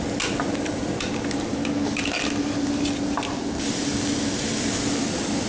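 Chef's knife chopping onion on a wooden cutting board: a few sharp, irregular taps. About three and a half seconds in, a steady frying sizzle from onions in the hot pan starts suddenly and carries on.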